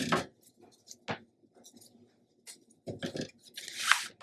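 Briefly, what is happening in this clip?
Hands handling paper and cardstock on a cutting mat: scattered taps, slides and rustles.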